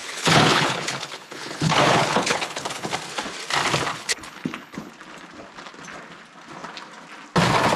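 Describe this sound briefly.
Front loader's diesel engine running steadily under load.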